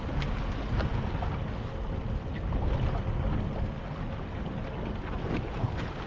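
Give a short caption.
Wind buffeting the microphone in a steady low rumble, with sea water splashing and lapping around the boat's stern.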